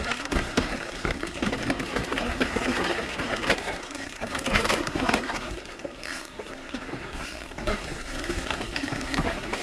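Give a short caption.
Electric mountain bike being ridden fast down a forest trail: tyres running over dirt and roots, with constant rattling and sharp knocks from the bike over the bumps.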